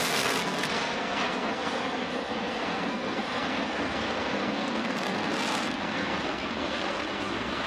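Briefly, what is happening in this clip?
Jet noise from the F-35A Lightning II's single Pratt & Whitney F135 afterburning turbofan, lit in afterburner as the jet banks and climbs overhead.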